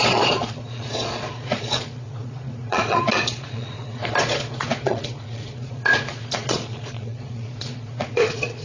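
Small ceramic pots clinking and knocking against one another as they are picked up and set down: about half a dozen scattered sharp knocks, after a short scraping rustle near the start.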